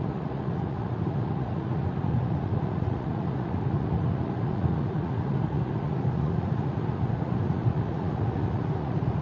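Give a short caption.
Steady road and engine noise inside the cabin of a Haval Jolion crossover driving at an even pace.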